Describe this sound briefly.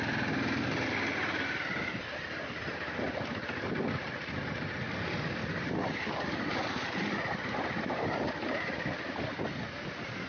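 Motorbike riding over a rough, muddy dirt track: the engine runs under a continuous rumble of road noise.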